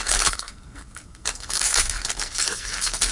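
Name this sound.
foil wrapper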